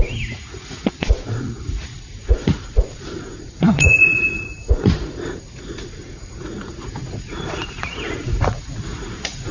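Footsteps crunching through dry rainforest leaf litter, with twigs snapping at irregular intervals as people walk. A short, high, steady whistle sounds about three and a half seconds in, over a faint steady high hum.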